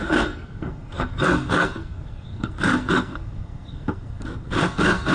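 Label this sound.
cordless drill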